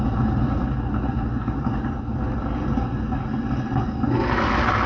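Covered wok of mustard greens steaming over a high gas flame: a steady low rumble and hiss. About four seconds in, the glass lid clinks as it is lifted, and the sizzling grows steadily louder.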